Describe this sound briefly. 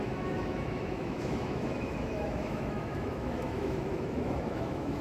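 Metro station hubbub.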